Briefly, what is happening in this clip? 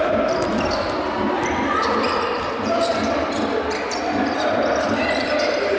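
A basketball dribbled on a hardwood court during play, repeated bounces echoing in a large sports hall, with voices around the court.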